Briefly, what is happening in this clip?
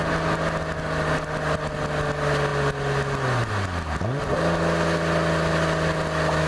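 Nissan Skyline GT-R R33's twin-turbo RB26DETT straight-six running hard at track speed.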